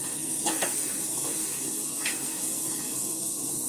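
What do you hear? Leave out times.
Sliced shallots and spices dropped into an aluminium pot of near-boiling water.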